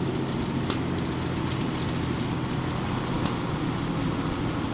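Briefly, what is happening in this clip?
Big engine of a pulling tractor running loud and steady at an even pitch, with no revving up or down.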